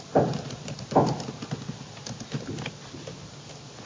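Typing on a computer keyboard: a run of light key clicks, with two heavier thuds in the first second or so.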